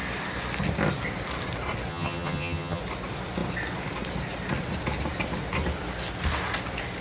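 Scissors snipping through a thin plastic zip-top sandwich bag, the bag crinkling as it is handled; faint.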